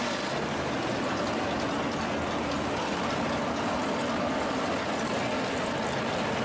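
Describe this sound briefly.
Drag-race car engines idling loudly and steadily, a rapid chattering pulse running through the sound.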